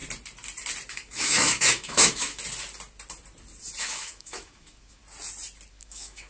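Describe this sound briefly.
Plastic protective film crinkling and rustling in irregular bursts as it is peeled and pulled off a TV screen protector.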